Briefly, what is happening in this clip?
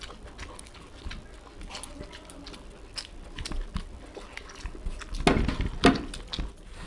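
Two people eating fried rice and noodles with their fingers: close chewing and small wet mouth clicks mixed with fingers working the food on the plates.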